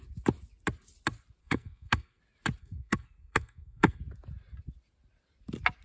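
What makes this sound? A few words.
hatchet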